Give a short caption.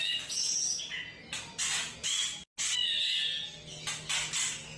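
Harsh, chattering 'kretekan' calls of a white-rumped shama and a greater green leafbird: loud bursts of rapid clicks and high chirps, repeated with short gaps. These are agitated calls that bird keepers play to provoke a caged bird into answering.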